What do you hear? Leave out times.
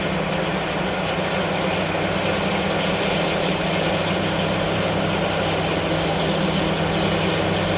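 DD51 diesel-hydraulic locomotive's engines running as it hauls a freight train round a curve, a steady low engine hum that grows slowly louder as the train approaches.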